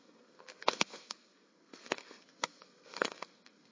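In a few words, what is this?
footsteps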